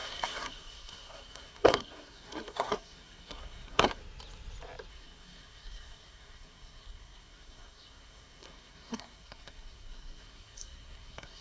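Footsteps on dry grass with a few sharp knocks, the loudest about one and a half seconds in, over a low rumble of wind on the microphone.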